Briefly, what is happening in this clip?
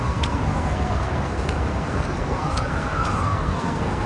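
Steady street traffic noise with a faint siren wailing.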